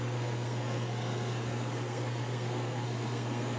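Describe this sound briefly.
Cabin drone of an ATR 72-500 turboprop climbing out after takeoff: its Pratt & Whitney PW127 engines and six-blade propellers give a steady hum with a strong constant low tone.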